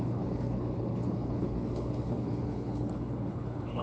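Cabin noise inside a 500 series Shinkansen under way: a steady low rumble with a constant low hum and a few faint clicks.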